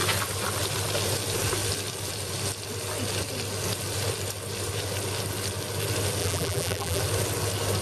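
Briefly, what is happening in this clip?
Butter sizzling steadily in a metal saucepan as it melts and bubbles, a continuous frying hiss with a low hum underneath and a few faint clicks early on.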